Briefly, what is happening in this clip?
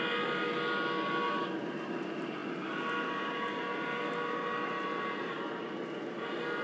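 A sound-equipped model Santa Fe steam locomotive runs past with a steady rumble.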